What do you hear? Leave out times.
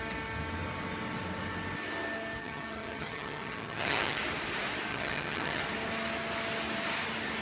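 Horizontal hydraulic waste-paper baler running, its motor and pump giving a steady hum with several even tones.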